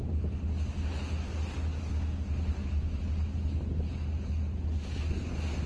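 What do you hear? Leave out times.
Steady low drone of a boat's engine, with wind buffeting the microphone and water rushing past.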